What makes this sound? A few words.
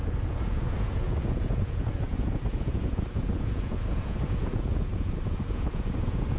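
wind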